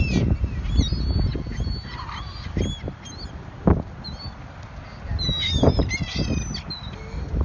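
A flock of gulls calling: short, high, repeated calls, with a busier burst of calling a little past the middle. Under the calls runs a low rumble on the microphone, with a sharp thump near the middle.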